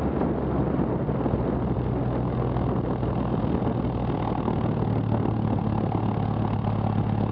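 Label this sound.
aircraft engine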